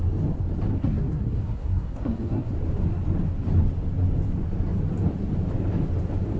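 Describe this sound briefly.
Steady low rumble of a moving tram heard from inside the car.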